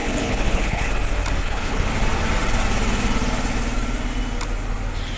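A steady low mechanical drone, with two sharp clicks partway through.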